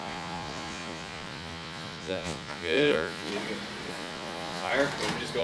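Indistinct men's voices, twice, over a steady low background hum.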